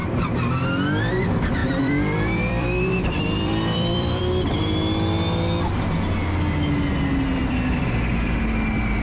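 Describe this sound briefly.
Race car engine heard from inside the cabin on track, holding steady revs that step up a couple of times.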